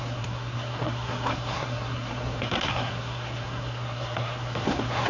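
Hand saddle-stitching leather: a few faint clicks and rustles as the needles pass through the punched holes and the bonded nylon thread is drawn tight, a small cluster of them near the middle, over a low steady hum.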